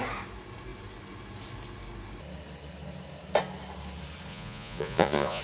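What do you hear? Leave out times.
Chopped tomatoes and onions sizzling in a frying pan. A metal spoon stirs and scrapes them against the pan, with clinks and scrapes coming in clusters over the steady sizzle.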